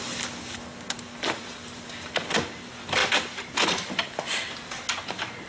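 Irregular soft knocks and clicks of footsteps and a door being handled as someone goes out through it, with a faint steady hum that stops about one and a half seconds in.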